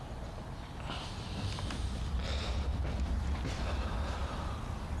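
Handling noise from a handheld camera being moved: a low rumble with a few faint taps and scuffs.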